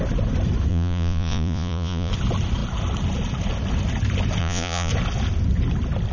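Steady low rumble of wind and water noise around an open boat, with faint scattered clicks and a short burst of hiss about four and a half seconds in.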